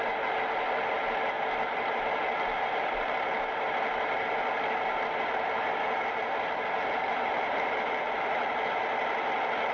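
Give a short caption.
Steady vehicle engine running sound, a constant hum and rush that holds one level with no rise or fall in pitch.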